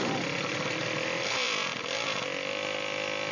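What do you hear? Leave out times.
Modified four-stroke 120cc underbone motorcycle engine idling through an open aftermarket exhaust, revved now and then.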